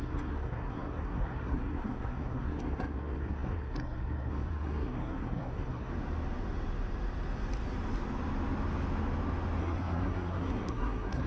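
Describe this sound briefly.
Car driving, heard from inside the cabin: a steady low rumble of engine and tyres on the road, with a few faint clicks.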